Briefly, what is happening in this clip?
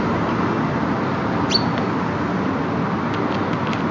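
Outdoor ambience: a steady low background rumble.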